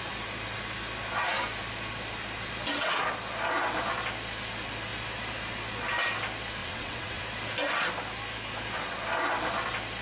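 Fireman's coal shovel scraping on the steel shovelling plate of a BR Standard Class 4 2-6-0 steam locomotive, seven short scrapes at uneven gaps, over a steady hiss of steam from the engine.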